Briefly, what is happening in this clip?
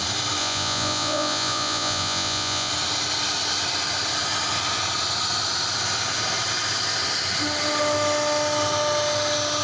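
CNC router spindle running, its bit carving relief patterns into a wooden panel: a loud, steady hiss with a pitched hum that cuts in and out.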